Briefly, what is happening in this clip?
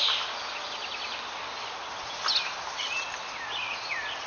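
A chorus of birds chirping and calling.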